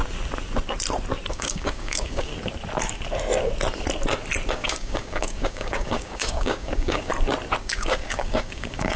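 Close-miked eating of whole shell-on shrimp: crunching and chewing through the shells, heard as a run of irregular sharp clicks and crackles.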